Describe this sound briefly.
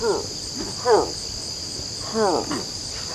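Steady chorus of insects, crickets by their sound, trilling high in the background.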